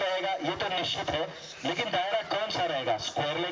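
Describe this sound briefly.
A man speaking continuously, as in live match commentary.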